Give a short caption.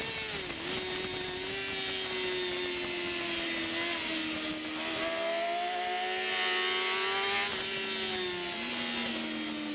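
Yamaha R6 inline-four race engine heard from on board at high revs, rising in pitch and stepping down at each upshift.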